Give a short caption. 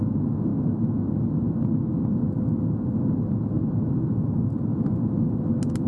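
Steady cabin noise inside a Boeing 737 MAX 8 in flight after takeoff: the CFM LEAP-1B engines running and the rush of air, a loud even noise with a faint steady hum.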